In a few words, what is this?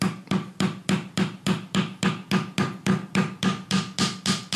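hammer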